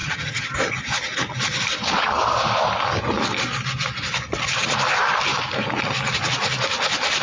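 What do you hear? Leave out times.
Dry crumbled cement being scraped and scooped with a plastic bowl, poured and rubbed between the hands. The sound is a continuous gritty rasping crunch.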